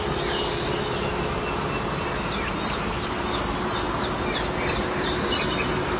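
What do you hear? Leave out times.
A steady insect buzz, like a fly or bee.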